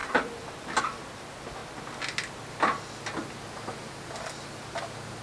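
Scattered light clicks and knocks, irregular and about one or two a second, from footsteps and a person handling things at a camper doorway.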